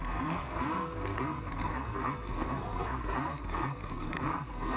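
Jet ski engine running at speed, its pitch rising and falling as the throttle changes.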